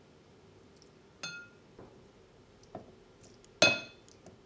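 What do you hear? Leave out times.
A metal spoon clinking against the rim of a stainless steel food jar and a ceramic bowl as pasta is spooned into the jar.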